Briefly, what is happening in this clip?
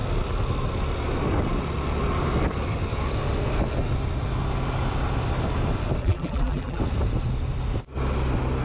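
Steady wind and road noise from a moving motorbike.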